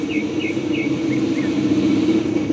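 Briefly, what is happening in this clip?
A motor vehicle's engine running and growing steadily louder.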